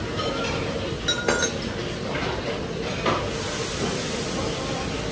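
Glassware and dishes clinking at a dining table: a quick cluster of sharp, briefly ringing clinks about a second in and another single clink a couple of seconds later. A steady hiss runs under the last two seconds.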